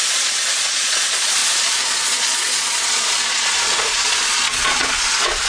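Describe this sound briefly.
Corned beef brisket searing in hot oil in a pan.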